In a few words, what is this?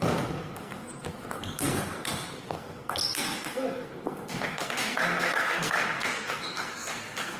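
table tennis ball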